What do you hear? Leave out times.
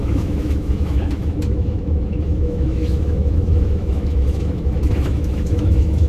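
ICE high-speed train running on the track, heard from inside the carriage: a steady low rumble with a faint hum and scattered clicks and knocks.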